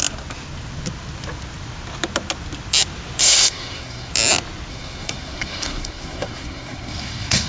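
A plastic zip tie being pulled tight around a metal brace, in several short ratcheting zips. Near the end comes a single sharp snap as the tail is cut off with side cutters.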